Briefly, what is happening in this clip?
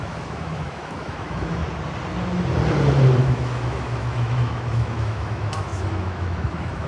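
Steady low hum of an Amtrak Pacific Surfliner train idling at the platform, its diesel engine running.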